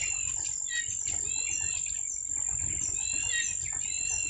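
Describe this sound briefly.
Birds chirping.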